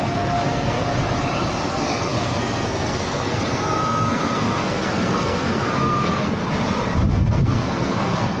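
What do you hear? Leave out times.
2002 Komatsu D65P crawler bulldozer's diesel engine running steadily as the machine moves.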